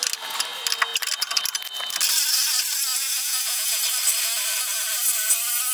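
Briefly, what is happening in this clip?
Reciprocating saw cutting through a steel stitch weld, a whine over harsh hiss that wavers in pitch as the blade loads up. It stops and restarts several times.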